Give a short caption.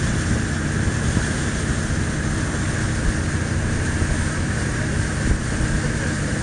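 A riverboat's engine running steadily under way, a constant low drone with a steady rushing noise over it.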